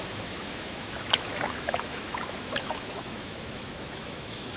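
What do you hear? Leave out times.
Kayak paddle dipping and dripping on a slow river.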